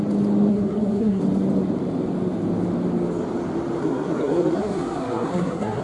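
City bus engine running as the bus pulls in and draws up close, its steady note easing slightly lower partway through.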